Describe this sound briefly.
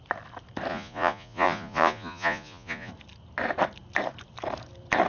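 Pestle working in a stone molcajete, crushing and grinding tomato, onion, garlic and chile into salsa.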